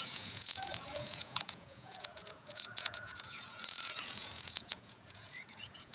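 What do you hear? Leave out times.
Insects calling.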